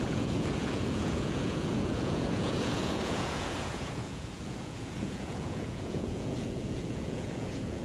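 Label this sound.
ocean surf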